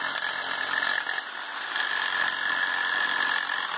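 Electric jigsaw running steadily as it cuts a narrow slot in a bamboo slat.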